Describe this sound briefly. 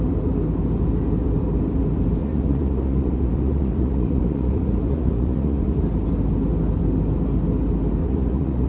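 Steady in-flight cabin noise of an Airbus A320-232, heard inside the cabin: a low, even rumble of its IAE V2500 engines and the airflow over the fuselage.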